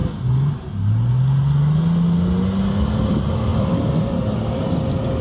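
Mercedes-Benz G-Class off-roader's engine revving hard under load as it climbs through deep mud ruts. The revs dip briefly near the start, then rise steadily for about two seconds and hold high.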